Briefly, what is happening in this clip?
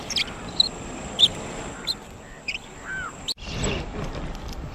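Birds chirping over a steady low outdoor background, with several short chirps and calls scattered through.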